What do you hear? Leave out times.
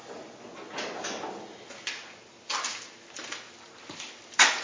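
A series of irregular knocks and clunks, about a dozen.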